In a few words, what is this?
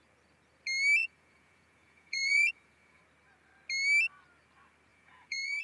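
plover and terns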